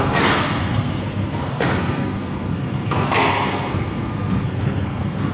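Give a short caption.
Squash rally.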